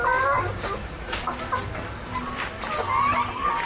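Chickens clucking: a run of short, bending calls, with a few sharp clicks in between.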